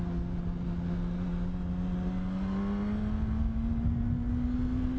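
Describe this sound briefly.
Yamaha R1 inline-four engine running at a steady throttle, with a heavy low rush of wind noise underneath. Its pitch climbs slowly and eases back down.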